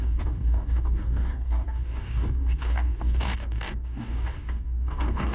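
Nylon cable tie being pulled tight through its ratchet head around a fabric gear-lever gaiter: an uneven run of small clicks and rubbing, with a louder cluster a little past halfway, over a steady low hum.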